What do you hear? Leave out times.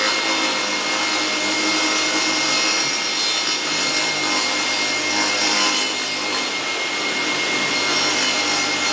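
Table saw running, its blade cutting a shallow rebate along a plywood fence piece in a couple of passes, with a steady motor whine.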